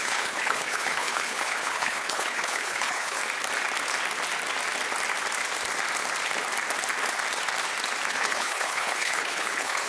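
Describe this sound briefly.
Concert audience applauding steadily, a dense, even clapping that neither builds nor fades.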